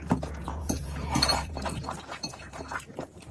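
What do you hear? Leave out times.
Eating sounds: chewing and mouth smacks with light clinks of dishes and cutlery, as a run of small quick clicks.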